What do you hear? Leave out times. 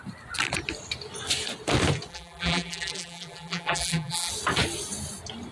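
Scattered clinks, knocks and scrapes of metal hand tools being handled against a car's belt-drive parts.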